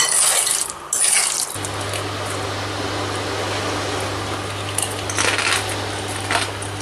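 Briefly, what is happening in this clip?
Metal fork stirring and mashing guacamole in a glass bowl.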